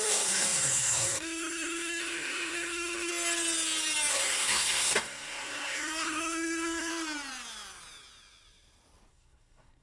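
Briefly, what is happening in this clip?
Dremel 300 rotary tool running at its lowest speed with a cutoff wheel, cutting through brass sheet in repeated passes. Each pass adds a loud grinding hiss and drags the motor's whine down in pitch, and the pitch rises back when the wheel comes off the metal.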